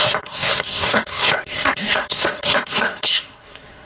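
A large kitchen knife chopping through a peeled pineapple and striking a wooden cutting board, about three cuts a second, stopping about three and a half seconds in.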